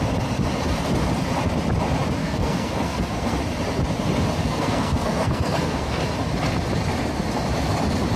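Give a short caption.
Express passenger train running at speed, heard on board.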